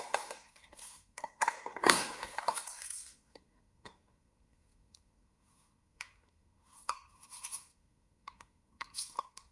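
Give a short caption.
Loose plastic sequins and glitter rattling and clinking inside small plastic and tin cases as they are handled, with sharp clicks and taps from the cases.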